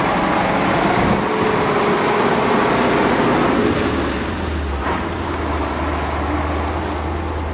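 Motor vehicle running: steady traffic-type engine noise, with a low steady hum setting in about four seconds in.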